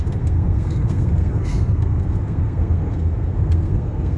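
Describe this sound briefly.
Car in motion heard from inside the cabin: a steady low rumble of engine and tyres on the road.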